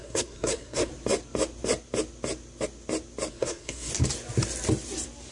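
Graphite pencil scratching on paper in quick, even back-and-forth strokes, about four a second. About four seconds in the strokes stop, and there is a brief rustle of paper with two soft knocks.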